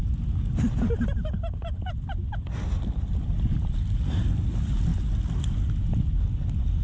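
Strong wind rumbling on the microphone over the wash of the sea, steady throughout; a short voice is heard between about a half and two and a half seconds in.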